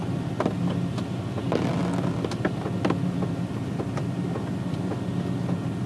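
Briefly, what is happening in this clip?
Rain falling on a car from inside the cabin: scattered, irregular ticks of drops hitting the windshield and body, over a low steady hum.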